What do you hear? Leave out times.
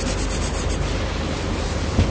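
Coloured pencil shading on paper: a steady scratching of quick back-and-forth strokes.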